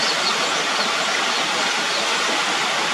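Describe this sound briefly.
Small waterfall: water splashing steadily down over rocks, an even rushing splash.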